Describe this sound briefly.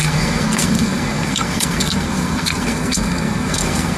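A person chewing a mouthful of bacon quarter-pounder cheeseburger, with small wet mouth clicks scattered throughout, over a steady low hum.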